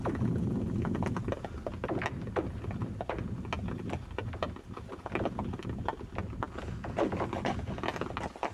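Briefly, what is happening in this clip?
Ice skates running over frozen lake ice.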